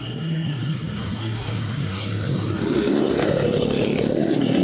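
Road traffic passing, with a heavy truck's engine growing louder from about three seconds in as it goes by.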